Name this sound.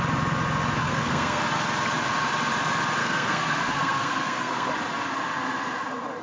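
crop sprayer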